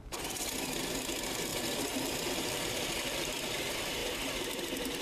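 Power drill with a hole saw cutting into a PVC pipe. It stops briefly at the start, starts again about a third of a second in, then runs steadily, grinding through the plastic.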